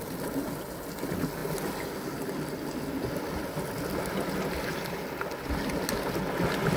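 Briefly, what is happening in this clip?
Small sea waves washing over a rocky shore.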